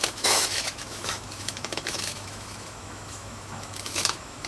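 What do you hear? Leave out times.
Dry leaves of a hand-sewn conical hat crackling and rustling as it is handled and stitched with needle and thread: several brief crinkles.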